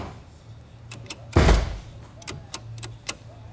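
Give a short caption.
The Ford Thunderbird's lowrider hydraulic setup worked from dash-mounted toggle switches: many sharp clicks of the switches and solenoids.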